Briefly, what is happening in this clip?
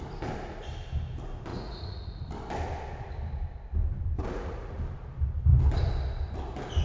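Squash rally.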